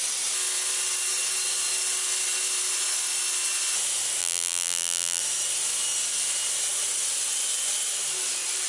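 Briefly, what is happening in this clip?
Circular saw mounted under a homemade table saw running as its blade is raised up through the sled's board, cutting the kerf.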